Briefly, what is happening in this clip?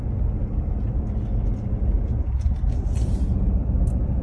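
Steady low road and engine rumble inside the cabin of a slowly moving car, with a few brief faint ticks.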